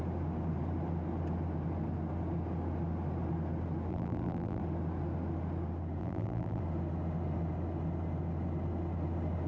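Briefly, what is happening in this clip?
Steady cabin drone of a Boeing 737-800 in flight: the rush of its CFM56-7B engines and airflow heard inside the passenger cabin, with a low hum that shifts slightly a few times.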